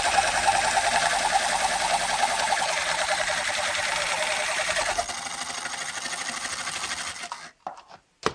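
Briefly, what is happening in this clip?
Small 1000 rpm geared motor of a homemade bench drill running with its bit boring into hard plastic, a fast buzzing whir.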